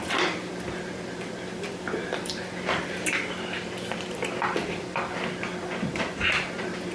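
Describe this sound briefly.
Eating and handling sounds at a meal table: chewing and scattered small clicks and taps from a plastic water bottle and food being handled.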